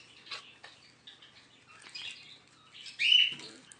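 Cardboard box packaging being handled, with light rustles and taps, and one short, loud high squeak about three seconds in.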